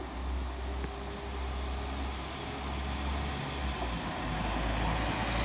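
West Midlands Railway Class 172 Turbostar diesel multiple unit pulling away from the platform, its underfloor diesel engines running with a deep rumble that grows steadily louder as the train draws nearer.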